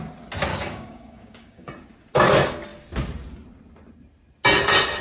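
Oven door and a preheated cast-iron Dutch oven being handled: a few sharp metal clanks, each ringing and dying away briefly, the loudest about two seconds in and again near the end.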